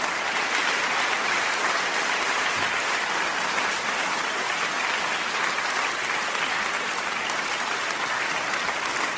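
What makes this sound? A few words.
applause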